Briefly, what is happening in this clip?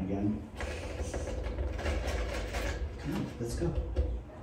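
A person's low voice making a few short murmured sounds, with scattered light clicks and scrapes of handling.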